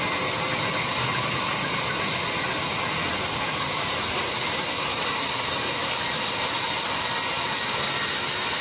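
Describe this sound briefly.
Band saw ripping a teak plank lengthwise: the running blade makes a steady, hissing cutting noise.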